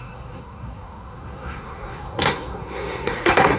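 Handling noise from work on a plastic battery case with a hand tool: one sharp knock about halfway through, then a quick run of clicks near the end.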